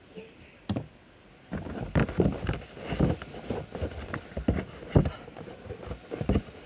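Irregular rustling and bumping close to the microphone, starting about one and a half seconds in: clothing and handling noise as a person moves right beside it.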